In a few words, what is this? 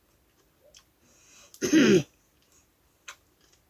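person eating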